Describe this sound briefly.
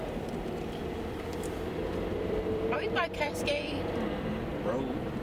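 Engine and road noise heard from inside a moving Scion car: a steady low rumble.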